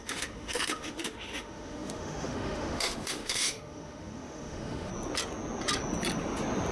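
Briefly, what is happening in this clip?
A steady rushing noise that swells and fades.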